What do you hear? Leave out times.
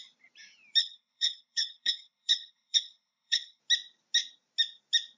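A ground squirrel gives its repeated alarm call.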